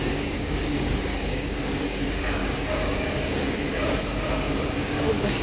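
Steady street background noise with faint distant voices, and a short high rustle near the end.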